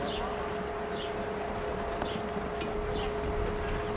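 Outdoor arena background: a steady hum, a bird giving a short falling chirp about once a second, and two sharp knocks about two and three seconds in, while a show-jumping horse canters on sand.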